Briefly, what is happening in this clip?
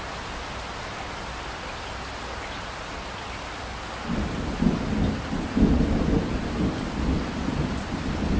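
Rain-and-thunder ambience.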